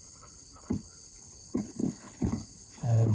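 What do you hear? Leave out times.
Steady high buzzing chorus of rainforest insects.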